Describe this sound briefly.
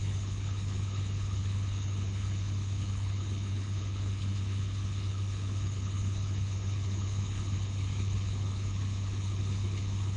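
Steady cabin drone of an ATR 72-600 turboprop in flight: a constant low hum from its six-bladed propellers and engines, a fainter hum an octave above, and rushing air. A few faint ticks over the top.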